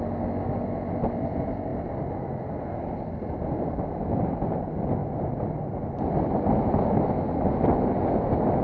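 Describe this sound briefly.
TVS Apache motorcycle's single-cylinder engine running under way, heard from the rider's seat with wind rushing over the microphone.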